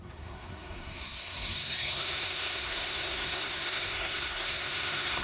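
Cordless drill speeding up with a rising whine, then running at a steady speed as its long bit bores through the cab's interior trim panel, stopping suddenly near the end.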